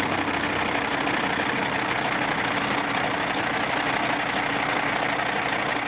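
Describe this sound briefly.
A truck engine running steadily and loudly.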